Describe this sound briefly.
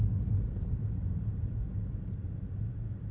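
A car driving on a city road.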